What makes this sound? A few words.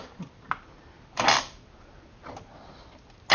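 power tool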